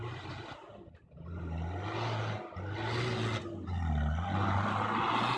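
A Toyota off-road 4x4's engine revving up and down under hard throttle on a dirt slope, with tyres churning the loose ground. It gets louder over the last few seconds as the vehicle comes close.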